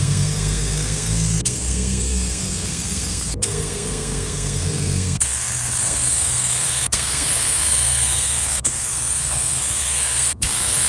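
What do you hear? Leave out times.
Gravity-feed air spray gun hissing steadily as it lays a coat of paint on a motorcycle fuel tank.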